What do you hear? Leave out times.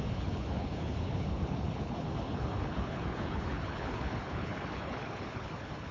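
Ocean surf on a sandy beach.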